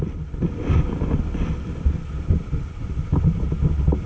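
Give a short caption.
Low, uneven rumble of wind buffeting the camera's microphone.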